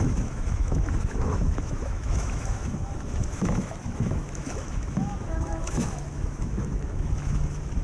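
Double-bladed kayak paddles dipping into seawater, with several splashy strokes at an uneven pace. Wind buffets the microphone throughout.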